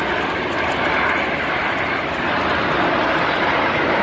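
A formation of nine Aermacchi MB-339 jet trainers flying past, a steady jet engine rush that grows slightly louder about halfway through.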